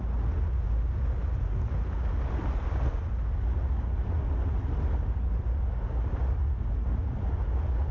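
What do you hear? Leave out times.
Wind buffeting the microphone of a bike-mounted camera on a road bike descending at about 45 km/h: a loud, steady low rumble.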